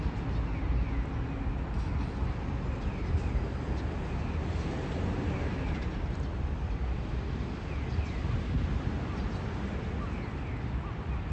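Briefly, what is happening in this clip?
Steady rumble of city traffic from the surrounding roads, with faint bird chirps now and then.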